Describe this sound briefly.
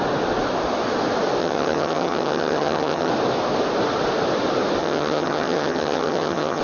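Shallow river water rushing over stones in a rocky riffle, a steady, even rush.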